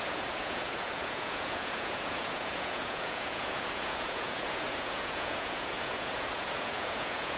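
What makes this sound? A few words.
creek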